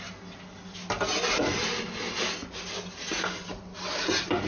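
Metal pizza peel scraping across a pizza stone as it is pushed under a baked pizza, in several rough scrapes with a few sharp clicks and knocks of metal on stone.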